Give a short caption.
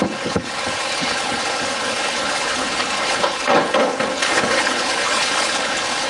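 A diving springboard knocking under a diver.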